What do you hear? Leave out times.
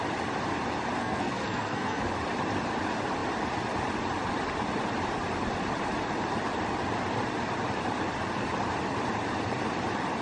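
Steady rushing of a river's water, close and loud.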